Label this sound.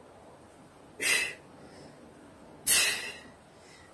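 breathing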